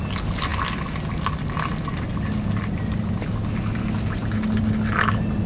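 Hot water poured from a kettle into a metal camping mug, a thin stream splashing and trickling into the liquid, with a low steady hum underneath. The pour stops shortly before the end.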